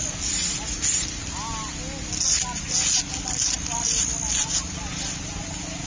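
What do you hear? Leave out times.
Shaving strokes on a lathered, stubbly beard.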